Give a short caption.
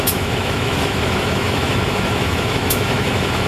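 GE-A class diesel-electric locomotive's diesel engine idling steadily while the locomotive stands.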